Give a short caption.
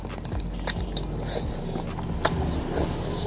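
A person chewing and biting food close to the microphone, with crisp crunches and many sharp clicks and smacks.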